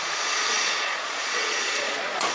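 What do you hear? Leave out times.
A steady hiss that swells and fades slowly.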